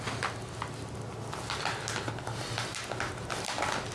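Magazine paper being folded and pressed by hand around a dab of epoxy: scattered paper crinkles and small ticks that grow denser from about one and a half seconds in, over a low steady hum.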